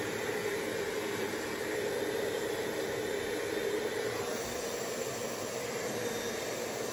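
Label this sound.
hair dryer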